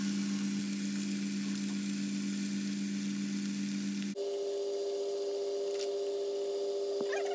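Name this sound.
frying fish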